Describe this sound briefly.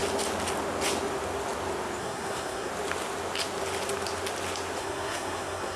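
Footsteps of a hiker walking away on a leaf-strewn paved trail.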